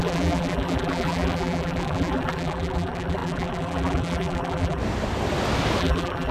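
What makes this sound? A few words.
ocean surf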